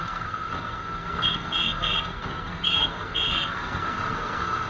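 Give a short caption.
Motorcycle riding at highway speed, with steady engine and road noise.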